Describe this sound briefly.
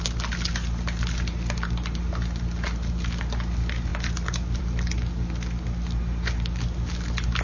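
Lathered hands rubbing a bar of Tone cocoa butter soap: wet squishing of the foam with dense, fine crackling throughout, over a steady low hum.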